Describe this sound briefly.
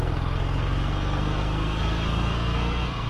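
Harley-Davidson Sportster's air-cooled V-twin engine running under way.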